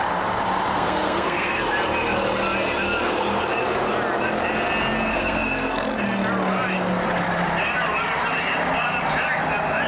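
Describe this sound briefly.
A field of Ford Crown Victoria V8 race cars running flat out on a dirt oval, a steady loud drone of engines rising and falling in pitch as cars accelerate and pass.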